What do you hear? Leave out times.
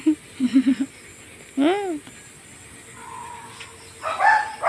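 Animal calls.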